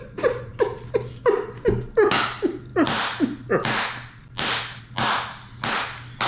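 A man clapping his hands in a steady rhythm, about three claps a second. The claps get louder and sharper about two seconds in.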